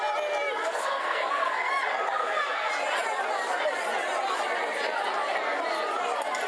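Many people talking at once: steady audience chatter, no single voice standing out.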